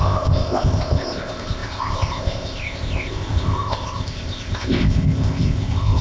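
Birds calling outdoors: one repeats a short warbling phrase about every two seconds while others chirp higher and fainter, over a low rumble.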